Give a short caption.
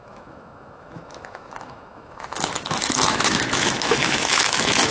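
Small plastic packaging bag crinkling and tearing as it is worked open by hand.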